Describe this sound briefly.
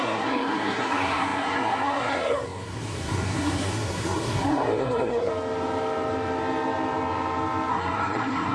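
Norfolk Southern diesel locomotive's air horn blowing three long blasts for a grade crossing. The third blast is held as the locomotive passes and sounds at a lower pitch, over the rumble and clatter of the train's wheels.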